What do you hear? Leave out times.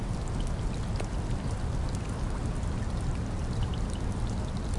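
Steady heavy rain: a dense, even wash of falling water, heaviest in the low end, with scattered sharp drop ticks over it.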